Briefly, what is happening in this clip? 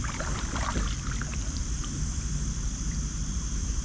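Kayak paddle strokes splashing and dripping in river water.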